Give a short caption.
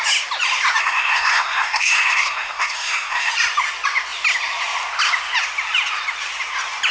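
Jackdaws calling: a steady, irregular stream of many short, sharp calls overlapping one another.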